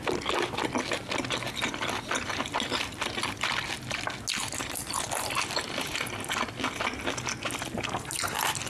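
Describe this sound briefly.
Close-miked biting and chewing of an andouille sausage coated in seafood boil sauce: continuous wet, sticky mouth clicks and smacks.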